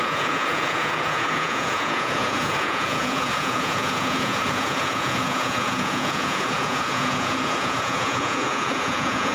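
Crane hoist running steadily, lowering a bundle of mild steel plates on chains: a loud, even machinery noise with a constant high whine and a lower hum.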